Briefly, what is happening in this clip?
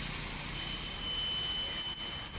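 Road traffic.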